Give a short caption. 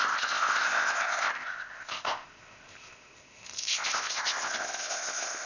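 Bowls of small glass gems, beads, pearls, acrylic gems and wooden balls tipped out one after another onto a wood-look floor.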